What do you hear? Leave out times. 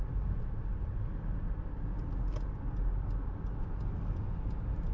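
Steady road and tyre noise of a car driving along a city street, a low rumble heard from inside the cabin.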